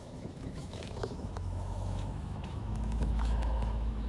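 Inside a moving road vehicle: a low engine drone that swells about halfway through and is loudest near the end, with road noise and a few light clicks and rattles.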